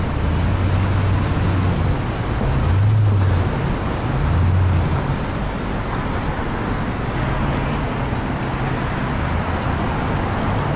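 City street traffic: a steady low engine hum from vehicles, louder for a couple of seconds a few seconds in, over the hiss of tyres on a wet road.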